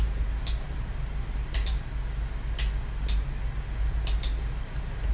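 Computer mouse clicking: a handful of sharp single clicks and quick double clicks, spaced about half a second to a second apart, over a low steady hum.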